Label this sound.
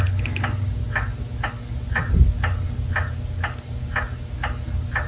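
clock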